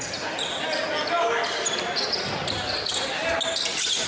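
Basketball being dribbled on a hardwood gym floor during a game, with spectators talking in the stands.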